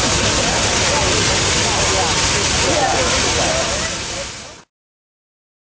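Steady, loud hiss of steam from Santa Fe 4-8-4 steam locomotive No. 3751 standing close by, with people's voices talking underneath. It fades out about four and a half seconds in and then cuts to silence.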